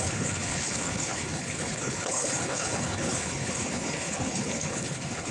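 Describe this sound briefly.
Plastic spatula scraping and tapping in a frying pan while food is served from it onto a plastic plate: soft scrapes and scattered clicks.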